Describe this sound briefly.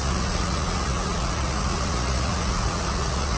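Floodwater rushing steadily across a road, with the low, steady rumble of an idling engine underneath.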